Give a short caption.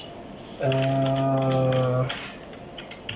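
Computer keyboard typing, a few separate key clicks.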